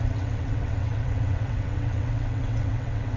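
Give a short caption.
Steady low machine-like hum with a hiss over it.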